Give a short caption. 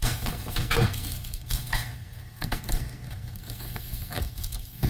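Black plastic case of an APC Back-UPS being pried apart by hand, its snap-fit end panel working loose: scattered plastic clicks, creaks and knocks, with a few sharper snaps.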